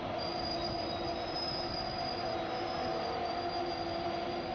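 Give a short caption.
Open steel freight wagons rolling slowly past, their wheels rumbling on the rails and squealing.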